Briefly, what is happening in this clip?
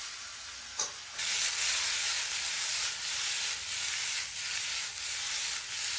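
Shredded potato and radish frying in oil in a wok, with a steady sizzle and the light scrape of stirring.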